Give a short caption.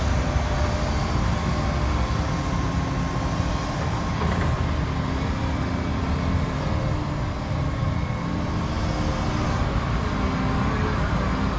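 Diesel excavators at work, a steady engine drone, the nearest being a Cat 335 hydraulic excavator swinging and scooping topsoil.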